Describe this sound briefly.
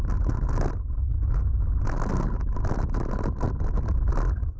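Heavy, steady rumble of wind and trail vibration on a handlebar-mounted camera, with a 2011 Giant Trance X0 mountain bike's tyres crunching over loose rock and the bike clattering with frequent knocks.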